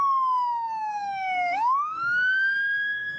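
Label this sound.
fire engine siren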